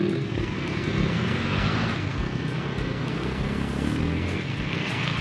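Several motorcycle engines running together as a group of bikes rides off side by side, loud and continuous.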